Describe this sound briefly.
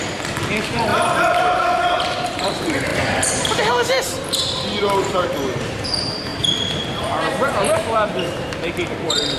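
Basketball bouncing on a hardwood gym floor during play, with short high-pitched sneaker squeaks and indistinct voices of players and onlookers echoing in a large hall.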